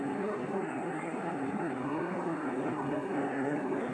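A steady mechanical hum: an even hiss with a constant low drone of two held tones, unchanging throughout.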